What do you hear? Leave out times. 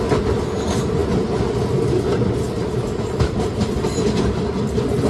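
A Kawasaki R211A New York City subway car running at steady speed, with the steady hum of its Alstom OptONIX IGBT-VVVF traction drive. Over the hum the wheels clack over rail joints.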